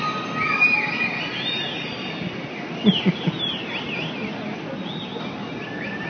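A crowd of cruise-ship passengers whooping, whistling and calling out across to a passing ship in farewell, many high voices overlapping, with a louder cluster of shouts about two and a half seconds in.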